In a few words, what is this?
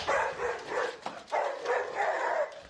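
dog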